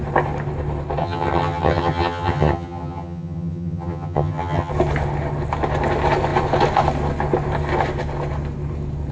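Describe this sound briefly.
Boar-bristle shaving brush whisking shaving cream in a lather bowl: a faint, wet scratching and crackling in stretches as water is worked into the lather.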